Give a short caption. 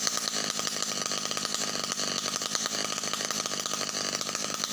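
Two-stroke chainsaw running steadily at idle.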